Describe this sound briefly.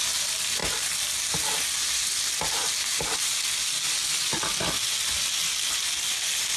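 Bacon frying: a steady sizzling hiss of hot fat.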